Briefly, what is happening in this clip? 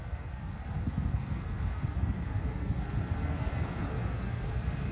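Jet engines of a Boeing 747 freighter taxiing across an airport taxiway bridge.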